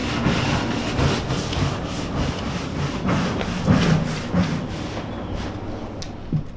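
Broom sweeping gritty debris across a bare floor into a plastic dustpan, in quick repeated strokes of about two to three a second that thin out near the end, with a couple of light ticks.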